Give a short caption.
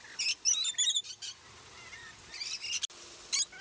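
Rainbow lorikeets calling: shrill, high-pitched screeching chatter in quick clusters of calls, with brief gaps between them.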